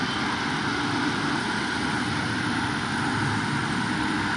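Steady background drone of distant engine noise, such as traffic or an aircraft, with a faint high trilling that comes and goes.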